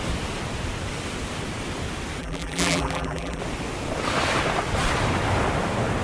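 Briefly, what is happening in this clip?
Thunderstorm: a steady hiss of heavy rain with thunder cracking and rumbling several times, the cracks short and sharp, the rumbles swelling and fading.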